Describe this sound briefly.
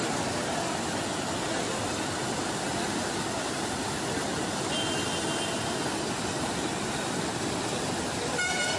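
Floodwater rushing and churning as it pours around a concrete pipe lying across a flooded street, a steady loud rush.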